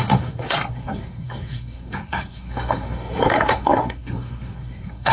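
Wooden toy tool-kit pieces (Melissa & Doug Take-Along Tool Kit blocks, pegs and screwdriver) clicking and knocking together as they are handled. Irregular light taps, the sharpest one under a second in and a small flurry around the middle.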